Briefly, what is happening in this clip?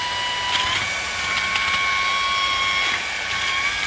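Eibenstock handheld paddle mixer's electric motor spinning up and running steadily, its spiral whisk churning quicklime and sand with water in a galvanised metal dustbin during hot-mix slaking. The motor's whine steps up in pitch a few times, with occasional knocks.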